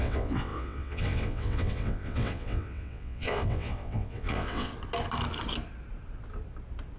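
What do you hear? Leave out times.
Irregular metallic clicks and clinks of a garage door opener's roller chain and vise-grip pliers being worked by hand at the drive sprocket.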